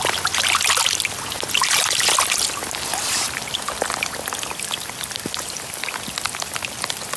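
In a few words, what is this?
water splashing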